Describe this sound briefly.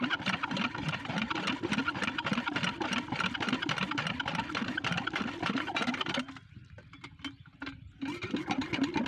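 Small single-cylinder diesel engine driving a water pump, running with a fast, even chug.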